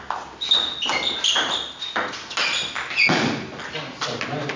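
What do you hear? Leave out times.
Table tennis rally.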